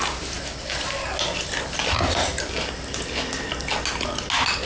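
Plastic spoons scraping and clinking against a glass bowl and a metal tray during a meal of fried noodles, with a few sharper clinks, the loudest about two and four and a half seconds in.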